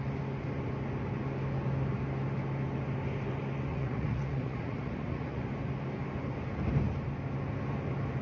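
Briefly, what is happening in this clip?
Car interior noise at highway speed: a steady low engine and drivetrain hum over a constant rush of tyre and road noise.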